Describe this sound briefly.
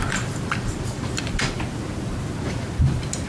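Scattered light, sharp clicks and taps of a small black plastic makeup case being handled in the hands.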